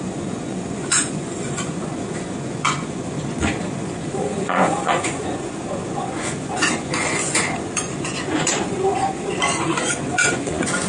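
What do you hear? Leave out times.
Metal ladle clinking against metal vessels while saffron milk is spooned over biryani rice in an aluminium pot: scattered light clinks.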